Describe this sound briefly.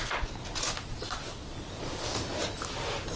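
Banknotes being counted and handled.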